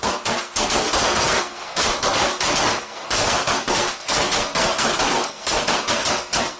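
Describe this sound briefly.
Several pistols firing at once.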